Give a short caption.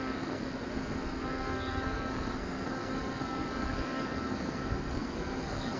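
Motor and spinning propeller of an E-flite Apprentice RC plane in flight, heard from a camera mounted on the airframe: a steady drone mixed with rushing air.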